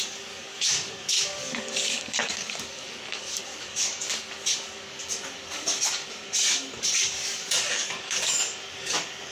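Irregular small clicks, taps and scrapes of plastic and metal as a replacement internal battery is fitted into an opened laptop and worked on with a small screwdriver, with a faint steady hum underneath.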